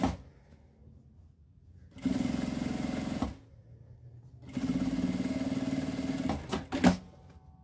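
Industrial lockstitch sewing machine stitching in two steady runs, one of about a second and a half and one of about two seconds, to sew an edge stitch along the fabric just below a zipper. There is a brief burst right at the start and a sharp click about six and a half seconds in.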